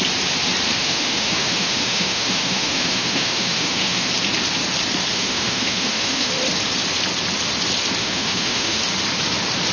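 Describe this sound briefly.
Heavy rain falling in a steady, even hiss onto a waterlogged lawn, pavement and flooded street.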